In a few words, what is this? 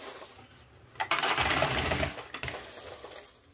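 coin pusher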